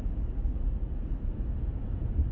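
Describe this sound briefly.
Steady road and engine noise inside a moving car's cabin: a continuous low rumble with tyre noise on the road surface.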